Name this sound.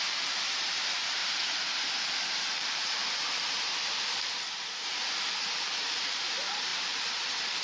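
rain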